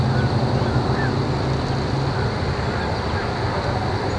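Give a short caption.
Outdoor field ambience.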